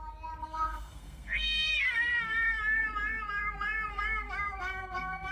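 A cat meowing in one long, drawn-out yowl. A steady call at first, then about a second in it turns louder and rises sharply in pitch, before wavering and slowly falling.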